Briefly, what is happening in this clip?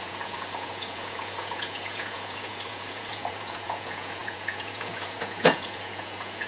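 Eggs beaten with chopsticks in a glass bowl.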